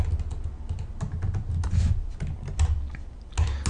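Computer keyboard being typed on: faint, irregular keystrokes, with one louder click shortly before the end.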